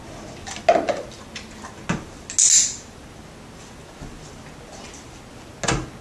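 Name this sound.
clicker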